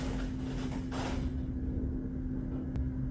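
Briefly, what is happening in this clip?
Swishes and rustles of a taekwondo uniform and feet on foam floor mats as the moves of a form are performed, several short swishes spread through the stretch, over a steady low hum.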